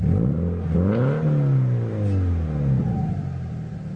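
Subaru BRZ's flat-four boxer engine idling, then revved once: the pitch climbs for about a second and falls back to idle by about three seconds in.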